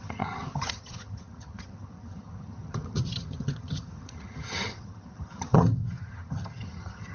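Hands handling small FPV drone parts on a desk mat: rustling, light clicks and taps, with a dull knock about five and a half seconds in as the drone frame is set down.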